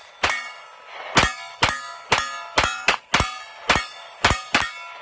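Two handguns, a Glock 26 and a Remington RM380, firing about a dozen shots in quick, uneven succession at a steel target, with a metallic ringing hanging after the shots. The firing stops about a second before the end.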